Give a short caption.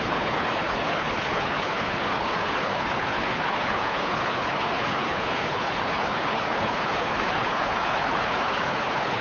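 Rain and wind making a steady, even hiss.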